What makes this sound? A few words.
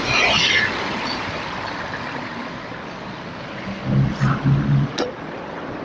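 traffic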